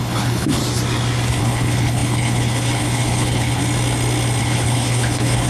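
Steady low electric hum of running aquarium equipment, with one sharp click about half a second in and a fainter tick near the end.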